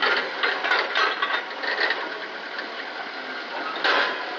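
A quick run of sharp knocks and clicks over steady background noise, then one louder knock about four seconds in.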